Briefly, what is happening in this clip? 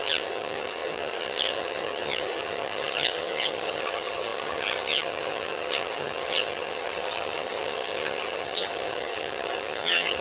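Several wild birds calling: quick runs of high, falling chirps and scattered single calls, over a steady low hum.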